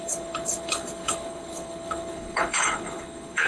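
Light metallic clicks and clinks as metal parts and tools are handled at a CNC ball screw's end-bearing housing. A few faint ticks give way to several sharper clinks in the last second and a half, over a faint steady hum.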